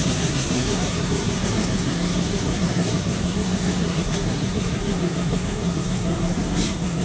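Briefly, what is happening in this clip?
ALCO diesel locomotive engine of a metre-gauge train running steadily under load as the train climbs the ghat, a loud continuous drone mixed with rolling and wind noise.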